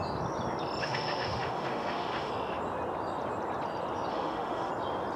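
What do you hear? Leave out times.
Short high bird chirps and quick runs of calls come and go over a steady rumbling background noise.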